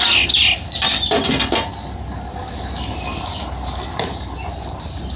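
Metal ladle knocking and scraping inside a large steel cooking pot of rice, a few sharp clinks in the first two seconds, then only faint ticks.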